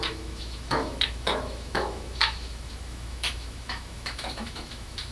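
Table tennis ball bouncing on a tabletop and being hit back and forth in a rally: a string of sharp, irregular clicks.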